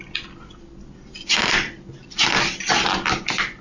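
Pages of a hardcover picture book being handled and turned: a faint tick, then a short rustle and, in the second half, a run of crackling paper sounds.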